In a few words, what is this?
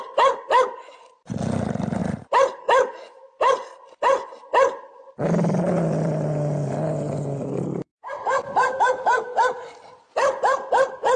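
dog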